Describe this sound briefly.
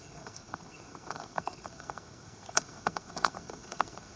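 Scattered small clicks and rustling from hands handling wiring and plastic trim under a car's dashboard. Two sharper clicks stand out.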